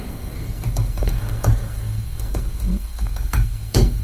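Typing on a computer keyboard: faint, irregular key clicks, with one sharper keystroke near the end.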